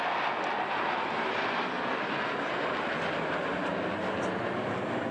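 Jet engines of a formation of military demonstration jets flying past: a loud, steady rush of jet noise.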